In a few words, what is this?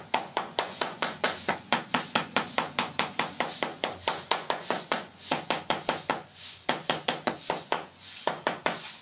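tile tapping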